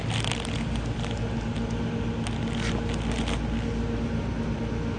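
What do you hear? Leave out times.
Steady hum of powered SMT production equipment, a Koh Young KY-3030VAL solder paste inspection machine with its conveyors, idling with a few steady tones.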